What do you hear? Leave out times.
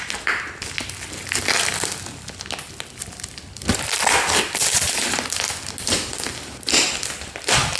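Hands squeezing, stretching and folding a large mound of glossy slime mixed with small foam beads, giving irregular bursts of wet crackling and popping, with short quieter pauses between handfuls.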